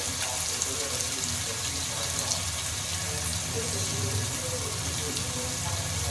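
Chicken and tomato masala sizzling steadily in a nonstick pan, with a few faint pops, while a dollop of curd sits on top unstirred.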